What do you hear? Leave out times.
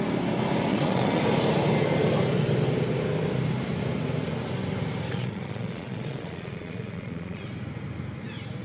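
A vehicle passing by.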